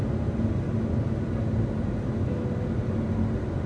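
Steady road and engine rumble heard from inside a car cabin while driving at freeway speed.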